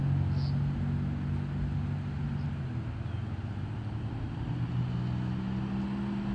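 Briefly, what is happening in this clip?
Chevrolet Camaro's engine running as the car drives up the street toward the listener.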